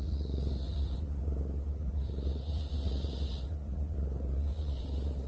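Domestic cat purring close up, a low steady rumble. A soft breathy hiss comes and goes three times over it.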